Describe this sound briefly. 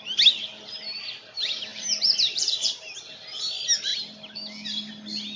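Plum-headed parakeets calling: a rapid, continuous run of short, high whistled notes that sweep sharply up and down, many of them overlapping. This is the species' repeated 'tui-tui' call.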